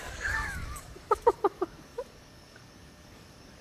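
An animal giving a quick run of about five short, high yips, starting about a second in, after a second of faint noise.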